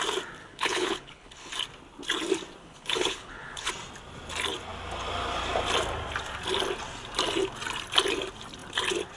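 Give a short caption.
Cow being milked by hand.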